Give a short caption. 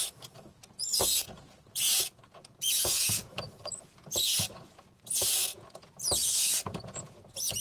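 Wrench tightening a water-line fitting on the heater's plumbing.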